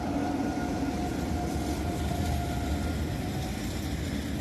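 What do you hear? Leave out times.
A train passing by.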